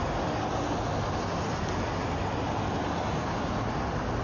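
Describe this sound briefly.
Steady city street traffic noise.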